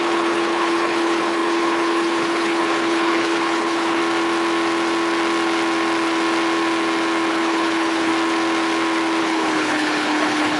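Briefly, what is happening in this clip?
Jet boat's inboard engine running under way at a steady speed, with a hiss of wind and water over it.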